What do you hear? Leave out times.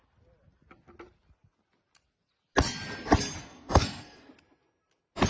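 Four gunshots from a cowboy action shooting stage.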